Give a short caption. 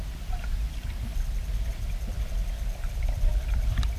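Muffled low rumble of river water flowing past an underwater camera sitting on the riverbed below a small weir, with faint scattered clicks.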